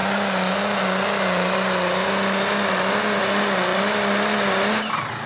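Pro Stock pulling tractor's diesel engine running steadily at full power under load as it drags the sled, then backing off sharply about five seconds in as the pull ends, leaving a high whine falling away.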